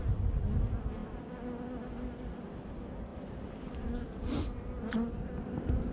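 Honeybees buzzing in a steady hum over an open hive as a comb frame crowded with bees is lifted out. Two sharp clicks come about four and a half seconds in.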